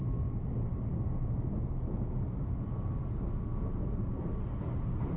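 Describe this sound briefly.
Steady running noise of a JR local train heard from inside the carriage: a low rumble of wheels on rails with a faint steady whine.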